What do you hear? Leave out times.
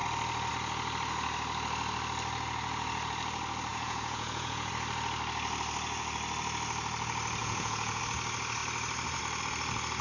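Eicher tractor's diesel engine running steadily as the tractor churns through deep, waterlogged paddy-field mud with a rotavator on the back.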